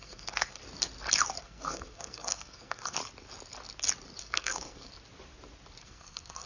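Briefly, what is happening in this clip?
Close-miked chewing of crunchy fried food (a meal of chicken nuggets and Cajun fries): a steady run of crisp crunches and mouth clicks.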